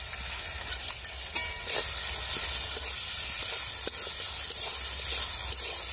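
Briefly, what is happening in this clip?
Onion and capsicum pieces sizzling steadily in hot oil in a metal wok as a mixed sauce of soy, green chilli and tomato sauce goes in, with a metal spatula scraping and clicking against the pan as it is stirred.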